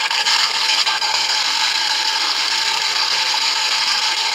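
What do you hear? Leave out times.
A steady high-pitched hiss with faint steady whine tones running through it.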